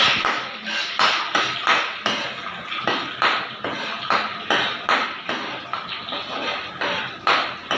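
A metal ladle scraping and clinking against a metal kadai while chana dal is stirred as it fries in oil, at about two to three strokes a second, each stroke with a short ringing ping.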